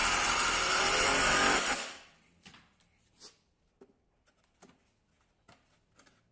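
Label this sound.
drill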